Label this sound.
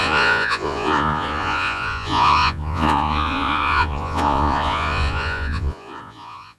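pig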